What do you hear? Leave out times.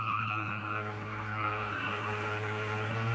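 Jeep Cherokee XJ engine revving hard through an all-wheel burnout, with its tyres spinning and squealing on the wet pad.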